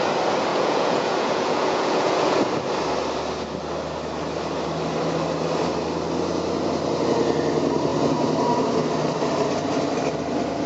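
Cars and pickups of a procession driving past and turning in: a steady drone of engines and tyres, with a deeper engine hum joining about three seconds in.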